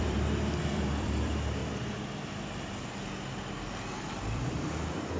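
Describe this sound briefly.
New Holland T7.245 tractor's six-cylinder engine running steadily while its Zaccaria four-axle dumper trailer is raised, tipping out chopped corn silage.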